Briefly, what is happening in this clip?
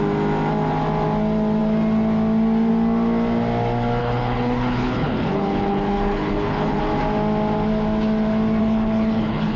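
Touring 4 race car engine at racing speed.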